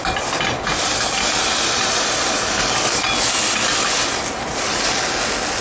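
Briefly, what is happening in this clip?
Chicken leg quarter frying in a little oil in a stainless steel pan, a steady sizzle, with metal tongs clinking against the pan several times as the piece is turned and lifted.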